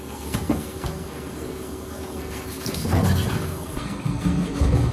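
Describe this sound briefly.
A few knocks and bumps of things being handled in a kitchen, over a steady low hum.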